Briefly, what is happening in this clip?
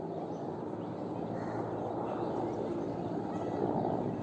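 Distant helicopter droning steadily overhead, with birds calling faintly.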